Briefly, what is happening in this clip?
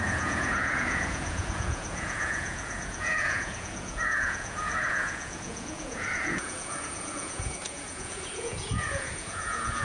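Crows cawing in runs of several harsh calls with short pauses between, alongside a few dull low thumps.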